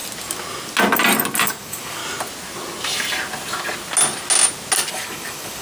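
Metal keys jangling and clinking as a large key ring is handled: a short burst of jangling about a second in, then three sharp metallic clicks close together between about four and five seconds in.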